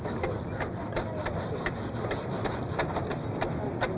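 Ice-carving chisels chipping at blocks of ice: sharp, irregular ticks about three a second over the steady murmur of a street crowd.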